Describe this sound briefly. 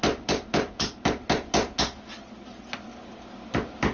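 Small ball-peen hammer lightly tapping the rolled-over rim of a can-type electrolytic capacitor's metal can, crimping it back to lock it in place.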